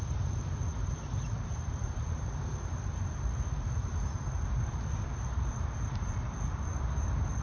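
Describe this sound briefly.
Steady, high-pitched insect chorus, a constant drone with no break, over a low rumble.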